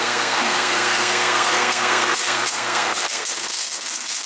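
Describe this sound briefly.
MIG welder arc crackling and spattering as it fills a hole in a sheet-steel floor.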